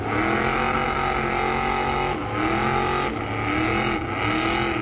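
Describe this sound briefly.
Car engine revving hard during a tire-smoking burnout, its pitch swelling and dropping again and again.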